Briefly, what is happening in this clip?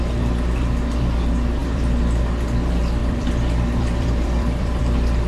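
Steady hum of aquarium pumps and filters, with water running through them.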